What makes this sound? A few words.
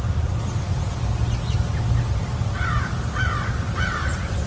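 bird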